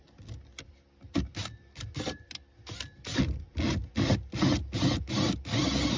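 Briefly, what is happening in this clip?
Drill spinning a hole saw into the plastic HVAC heater box of a 2007 Dodge Ram 3500, cutting an access hole to reach the clogged evaporator.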